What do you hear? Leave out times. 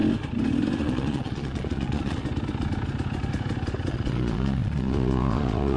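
Husqvarna TE250 single-cylinder two-stroke enduro motorcycle engine.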